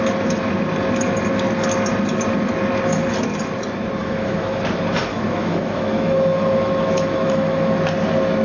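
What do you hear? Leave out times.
Pasta extruder running, its motor making a steady hum with one constant tone as it presses ruffled pasta through a bronze die.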